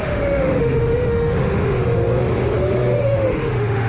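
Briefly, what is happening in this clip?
FPV quadcopter's brushless motors and propellers whining, several pitched tones rising and falling together as the throttle changes, over a steady low rumble.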